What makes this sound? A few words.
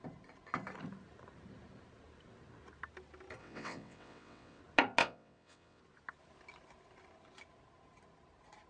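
hand tool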